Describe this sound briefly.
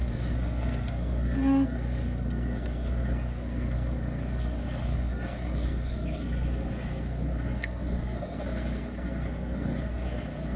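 Steady low hum of a boat's motor.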